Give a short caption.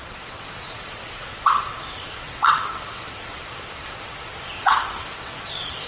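Hen turkey yelps and clucks made on a hunter's turkey call.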